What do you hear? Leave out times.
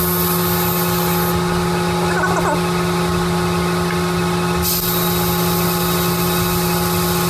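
TIG welder running an arc along the seam of a steel rifle receiver.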